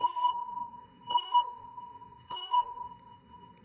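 Three chime tones about a second apart, each starting sharply and ringing down: the chamber's roll-call voting chime, signalling that the roll is open for members to vote.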